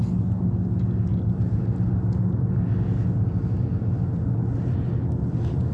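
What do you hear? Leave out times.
Small boat outboard motor idling steadily, a low even drone.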